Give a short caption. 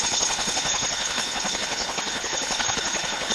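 Boeing CH-47F Chinook on the ground with its tandem rotors turning: a rapid, steady beat of the blades over the high, constant whine of its twin Honeywell T55 turboshaft engines.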